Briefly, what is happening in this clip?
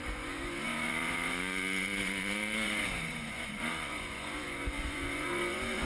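Dirt bike engine running under a rider on a trail, its revs rising and falling with the throttle.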